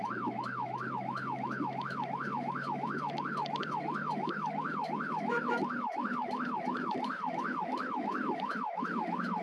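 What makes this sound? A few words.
siren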